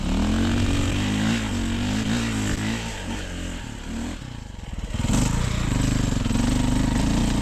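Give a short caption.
Dirt bike engine revving up and down repeatedly as the throttle is worked over rough ground.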